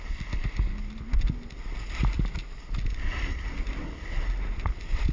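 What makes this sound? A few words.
skiing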